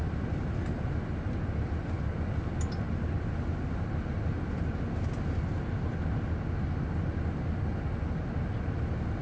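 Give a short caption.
Steady low engine rumble heard inside a stopped bus, its engine idling.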